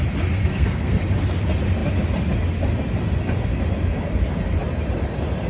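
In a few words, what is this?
freight train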